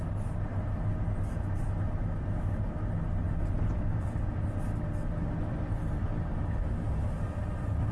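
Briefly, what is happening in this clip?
Volvo FH 500 truck's 13-litre six-cylinder diesel engine running under way, a steady low drone with road noise.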